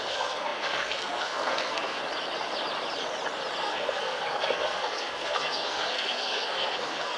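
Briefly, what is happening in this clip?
Outdoor bush ambience: many birds chirping and calling over a steady background hiss.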